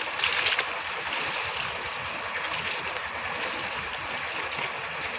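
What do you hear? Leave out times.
Sea water rushing and splashing along a moving outrigger boat's hull and outrigger, a steady wash broken by a few light knocks.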